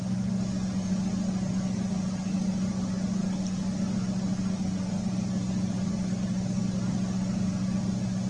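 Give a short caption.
A steady low mechanical hum like an idling engine, unchanging throughout.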